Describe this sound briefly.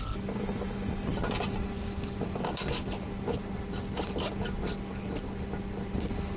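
Hands crumbling fresh sheep's curd (caș) in a glass bowl: faint, soft crumbling and squishing with scattered light clicks.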